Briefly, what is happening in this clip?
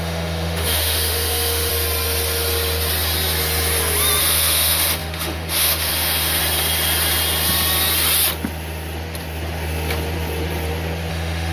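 Bobcat S300 skid steer's diesel engine running steadily.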